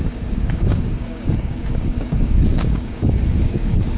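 Wind buffeting the microphone, a rough low rumble with a few faint clicks.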